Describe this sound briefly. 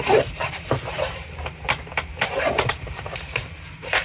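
Plastic magnetic pen scratching and tapping on the screen of a MegaSketcher magnetic drawing board in short, irregular strokes.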